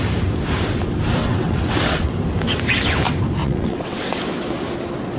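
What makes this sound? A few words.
rustling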